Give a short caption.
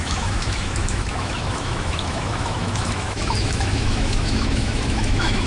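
Water trickling steadily in an aquarium tank over a low, constant hum, with a few faint clicks scattered through.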